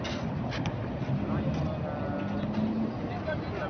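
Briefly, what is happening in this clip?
Players' voices shouting and calling out during an outdoor basketball game.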